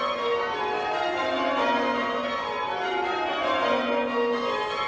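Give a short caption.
Ten church bells rung full-circle in change ringing, the ten of a minor-key set within a mixed-founder light ring. The strikes fall in row after row from the highest bell to the tenor, heard from the ringing chamber below.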